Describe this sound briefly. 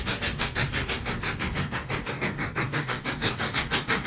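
Narrow-gauge K-36 2-8-2 steam locomotive working a train.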